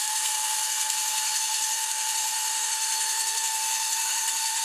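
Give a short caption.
Electric countertop blender running, blending chopped cabbage with water into juice.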